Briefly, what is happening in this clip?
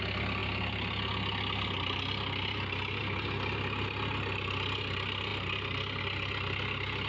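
Diesel engine of a Kagumi tracked crawler dump carrier running steadily while the machine moves and tips its dump bed. It is being test-run after a new gearbox clutch disc was fitted, the old disc having worn out.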